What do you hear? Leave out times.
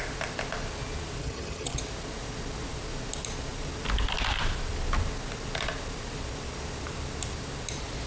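Typing on a computer keyboard.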